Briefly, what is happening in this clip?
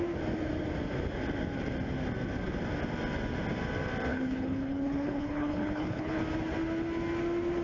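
Legend race car's Yamaha 1250 cc four-cylinder motorcycle engine at racing speed, heard onboard.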